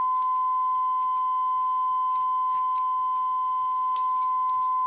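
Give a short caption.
Steady 1 kHz sine-wave test tone from a small mini amplifier, fed through a 1-henry Mitsumi inductor; a small magnet held against the inductor leaves the tone unchanged in level. A few faint clicks sound over it.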